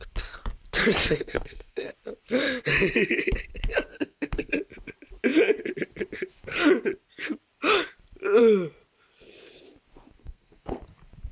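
A young child's wordless vocal sounds, short squeals and babble with one falling cry near the end, among rapid clicks and knocks of a phone being handled close to the microphone.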